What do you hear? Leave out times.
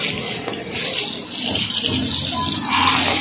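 Water from a garden hose spraying and splashing onto wet brick paving, a steady rush, as the paving is washed clear of dirt and dust.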